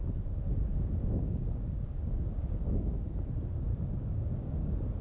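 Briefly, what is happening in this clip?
F-35B's jet engine running as the jet taxis, a steady low rumble with a faint thin whine coming and going, mixed with wind on the microphone.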